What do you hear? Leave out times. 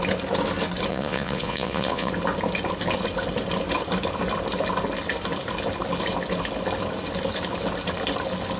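Mango pieces simmering in sugar syrup in a pan, stirred with a wooden spatula: bubbling and sloshing with many light clicks of the spatula against the pan.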